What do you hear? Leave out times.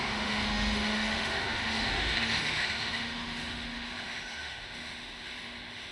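Tracked tank driving, its engine and tracks running, the engine note shifting in pitch.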